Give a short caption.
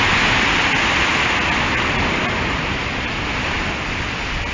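Heavy ocean surf breaking over volcanic rocks.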